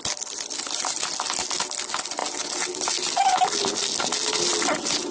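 Plastic courier pouch crinkling as it is picked at and pulled open by hand, a dense run of small irregular crackles that grows louder about two and a half seconds in.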